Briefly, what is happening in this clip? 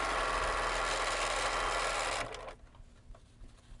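Bernina B 770 Quilters Edition sewing machine stitching seams in four steady runs.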